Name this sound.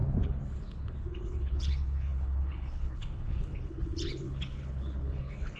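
birds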